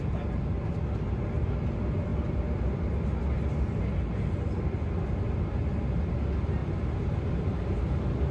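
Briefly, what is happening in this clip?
Airliner cabin noise during the descent to landing: steady jet-engine and rushing-air noise, heaviest in the low end, with faint steady hums underneath.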